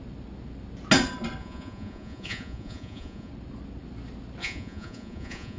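Cookware handled on a stovetop: one sharp metallic clink with a short ring about half a second in, then two fainter taps, over a quiet steady room hum.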